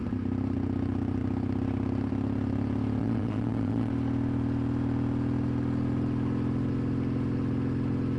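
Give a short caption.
Yamaha XTZ 750 Super Ténéré's parallel-twin engine running under way on a trail.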